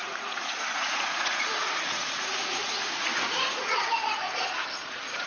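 Indistinct voices in the background, with a faint high chirp repeating about four or five times a second.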